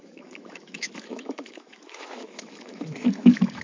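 Water dripping and splashing as wet catfish are handled on wet straw, with crackling straw throughout. A few louder wet slaps near the end.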